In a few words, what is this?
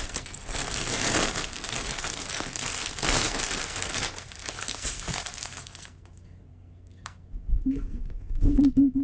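plastic wrap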